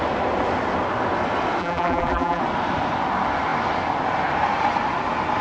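Steady wash of distant road traffic: an even, continuous rumble with no single vehicle standing out.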